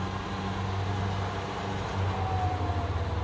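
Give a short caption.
Kubota DC-60 combine harvester's diesel engine running steadily as the machine creeps forward on its tracks.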